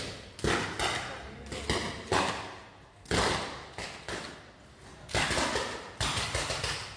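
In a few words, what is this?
power lines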